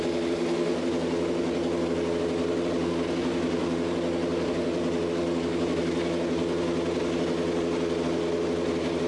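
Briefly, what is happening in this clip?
Naturally aspirated racing V8 of a single-seater formula car idling steadily in the pit box while being warmed up, with an even, unchanging engine note and no blips of the throttle.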